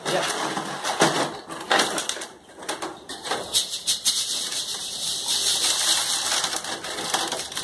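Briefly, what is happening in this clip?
Bran and mealworms rustling and scratching on a mesh sieve as it is shaken and brushed by hand, a dense patter of small scrapes and clicks.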